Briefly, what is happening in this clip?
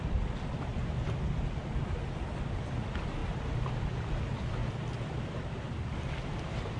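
Sea water washing and lapping against the rocks of a jetty, with wind buffeting the microphone: a steady rush of surf and wind noise.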